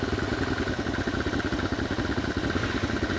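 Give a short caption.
Dual-sport motorcycle engine running steadily at low trail speed, heard close up from the bike being ridden over rough ground.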